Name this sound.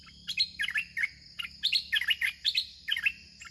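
bulbul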